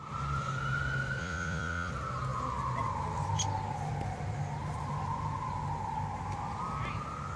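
Emergency vehicle siren in a slow wail, its pitch falling and then rising again over several seconds, over a steady low hum. A brief high chirp about three and a half seconds in.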